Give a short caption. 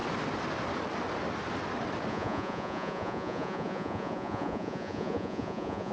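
Steady road noise of a car driving through a road tunnel.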